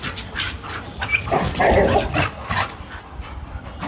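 Dogs barking and yipping in short repeated bursts while playing, loudest in a quick cluster around the middle.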